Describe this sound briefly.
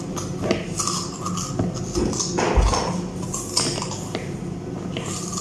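A raw potato being peeled by hand: short, irregular scraping strokes of the blade on the skin, with a few light knocks.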